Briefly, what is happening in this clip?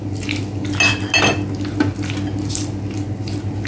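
Silicone spatula folding a mayonnaise-coated potato salad in a glass bowl.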